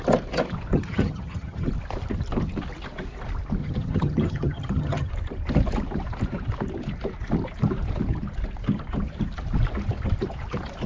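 Small waves lapping and slapping irregularly against a kayak's hull, with wind rumbling on the microphone.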